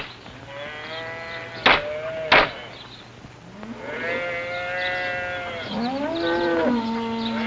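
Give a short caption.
Cattle bawling.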